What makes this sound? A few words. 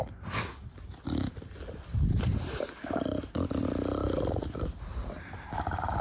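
dog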